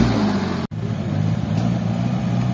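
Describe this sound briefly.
UAZ 4x4 engine revving hard in the mud.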